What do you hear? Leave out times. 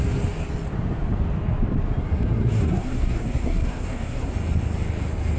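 Steady rumbling road and wind noise from riding along a street, picked up by a chest-mounted phone.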